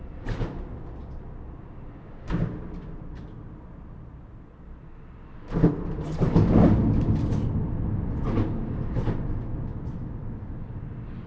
Hayange, France - Inside the bridge
Inside the concrete viaduct overlooking the Hayange town. Traffic-related shocks are very violent. This is the expansion joint of the bridge.